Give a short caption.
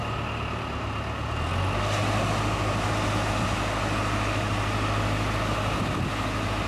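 A farm tractor's diesel engine working as it hauls a fishing boat up the beach, its low hum stepping up and down, over the wash of breaking surf.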